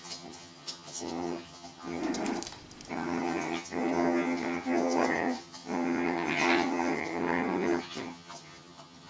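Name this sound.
dog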